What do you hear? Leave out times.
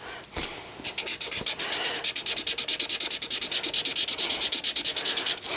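Marker tip scratching and scribbling on paper in short, uneven strokes.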